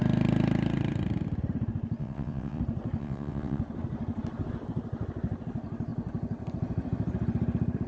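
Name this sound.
motorcycle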